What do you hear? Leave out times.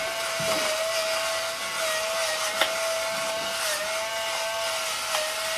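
Electric pepper mill grinding pepper.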